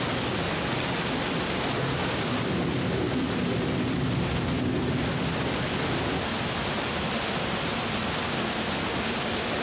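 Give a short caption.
A steady, loud rushing noise with no distinct events.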